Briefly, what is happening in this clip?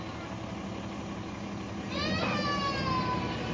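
Inside a NABI 40-SFW transit bus, its Caterpillar C13 ACERT diesel engine running under a steady low drone.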